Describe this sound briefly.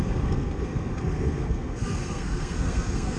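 Wind rushing over the microphone with road rumble from a bicycle ridden at race speed in a criterium bunch.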